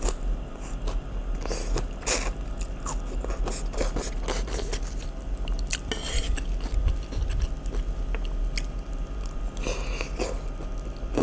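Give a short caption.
Close-miked chewing and crunching of mouthfuls of asinan sayur, crisp fresh raw vegetables such as cabbage and lettuce in peanut sauce, with wet crunches all through.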